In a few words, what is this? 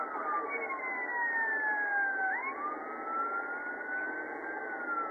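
siren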